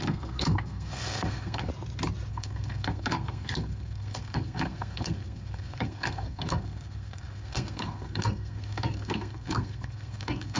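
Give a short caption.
Pittsburgh 8-ton hydraulic bottle jack being pumped by its handle, lifting a mobile home's steel frame to level it.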